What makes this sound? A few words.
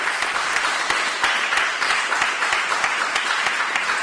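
applause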